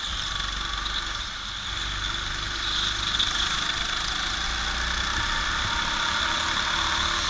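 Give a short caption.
Go-kart engine running continuously as the kart is driven at speed around the track, heard close up from on board, with a low wind rumble on the microphone and a steady high-pitched whine over the engine noise.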